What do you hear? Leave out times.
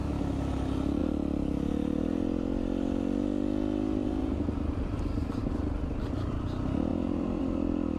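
Dirt bike engine being ridden hard on a trail, its pitch repeatedly climbing and dropping as the throttle is opened and closed.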